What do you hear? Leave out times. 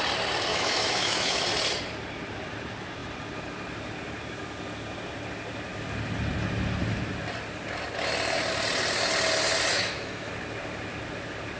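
Steady hum of idling site machinery.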